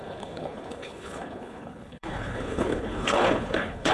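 Skateboard wheels rolling on concrete. After a sudden cut, louder rolling comes in, followed by a clatter of the board hitting the ground about three-quarters of the way through.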